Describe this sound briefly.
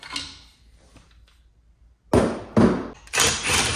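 Hand work on a Rotax 787 two-stroke engine: irregular metal clinks, clicks and knocks from parts and tools as the exhaust manifold is lined up on the cylinders.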